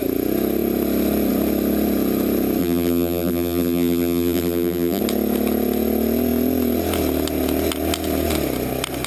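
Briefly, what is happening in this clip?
Quad bike (ATV) engine running hard, its pitch rising and falling with the throttle, and loose parts clattering over rough ground.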